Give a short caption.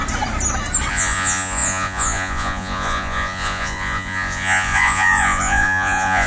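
A flock of gamefowl: roosters crowing and hens clucking.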